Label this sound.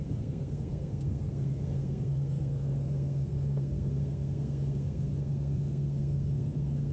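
vehicle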